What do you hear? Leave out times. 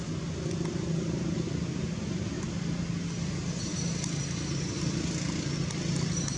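Steady motor-vehicle engine hum, like nearby road traffic, with a low drone throughout.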